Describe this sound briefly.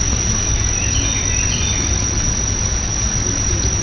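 Insects singing outdoors: one steady, unbroken high-pitched trill.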